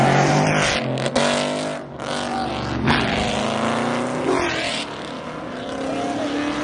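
Muscle cars, Ford Mustangs and a Dodge Charger, accelerating hard away from a standstill, their engines and exhausts revving up loudly. Several short clips are spliced together, so the engine note breaks off and restarts abruptly a few times.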